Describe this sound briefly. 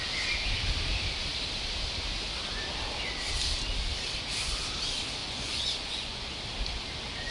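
Outdoor ambience: small birds chirping now and then over a steady hiss and a low rumble.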